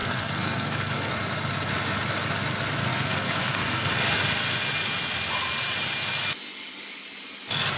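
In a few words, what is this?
bandsaw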